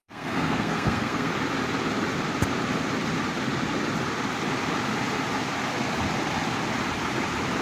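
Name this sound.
background noise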